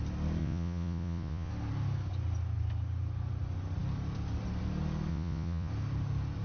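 Engine of a Polaris General side-by-side running as it drives, its note rising and falling with the throttle, heard from the driver's seat.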